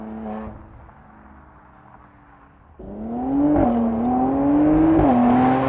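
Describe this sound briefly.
Mercedes-AMG C43's M276 twin-turbo 3.0-litre V6, breathing through a Stone eddy catalytic downpipe, accelerating hard through the gears. Its note rises and drops back at each upshift.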